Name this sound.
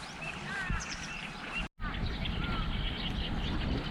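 bird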